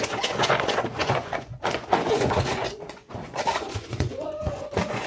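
Inflated latex balloons rubbing and squeaking against each other and against the hands as they are squeezed and twisted together, with a few short squeaks, strongest about four seconds in, over soft rubbing and crinkling.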